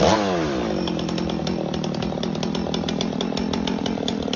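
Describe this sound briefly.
Two-stroke chainsaw ticking over at idle.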